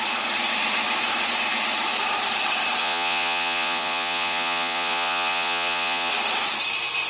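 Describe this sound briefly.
Variable-speed belt grinder running.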